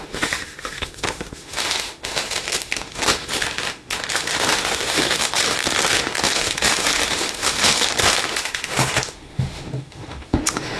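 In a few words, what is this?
plastic bag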